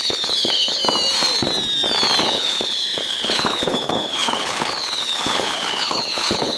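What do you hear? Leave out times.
Fireworks going off in rapid succession: a dense run of bangs and crackles with many overlapping short whistles, each falling in pitch.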